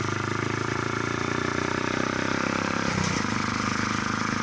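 Honda Grom's 125 cc single-cylinder four-stroke engine running under way at steady throttle. About two and a half seconds in, its pitch drops sharply and then holds steady at the lower note.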